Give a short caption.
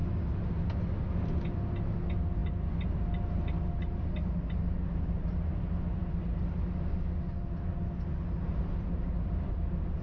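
Volvo FH 540 truck's 13-litre six-cylinder diesel running steadily at highway cruise, a constant low drone with road rumble.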